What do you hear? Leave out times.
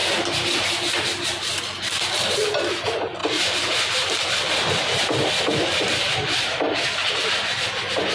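Hand screwdriver driving wood screws into the edge of a wooden door: a steady rubbing, scraping sound with scattered small clicks.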